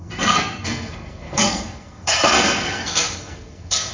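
Cookware and utensils being handled at a kitchen stove: about six short scraping, clattering noises, the loudest near the middle.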